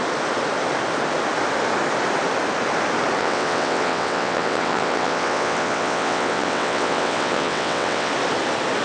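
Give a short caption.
River rapids rushing over rocks.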